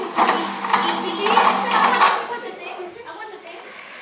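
Young performers' voices, loud for about the first two seconds, then quieter.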